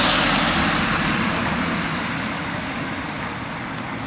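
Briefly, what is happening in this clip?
Road traffic passing.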